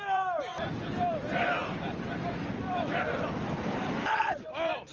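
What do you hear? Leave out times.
Marine recruits shouting battle cries together with drill instructors yelling over them, many loud voices overlapping throughout.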